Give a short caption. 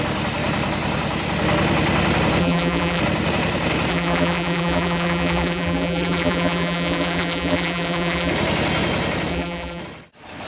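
Large band sawmill running steadily, its blade ripping lengthwise through a teak log, with the hiss of the cut rising and falling as the log feeds through.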